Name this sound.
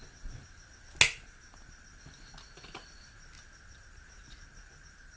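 plastic clicks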